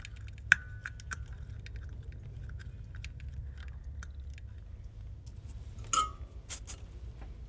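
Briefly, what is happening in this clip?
Light clicks and small rattles of wires and parts being handled inside an open metal guitar-pedal enclosure.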